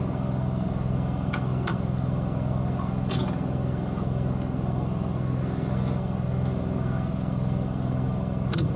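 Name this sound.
machine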